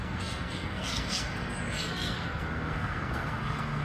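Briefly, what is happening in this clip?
Birds calling outdoors.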